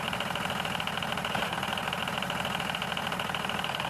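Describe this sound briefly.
A motor running steadily without a break.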